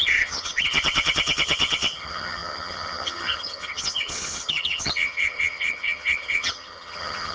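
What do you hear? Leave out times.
A flock of budgerigars chirping and chattering.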